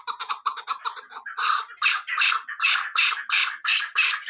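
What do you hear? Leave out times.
Chukar partridge calling.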